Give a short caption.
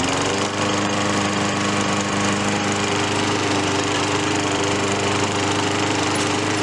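Briggs & Stratton push-mower engine just started.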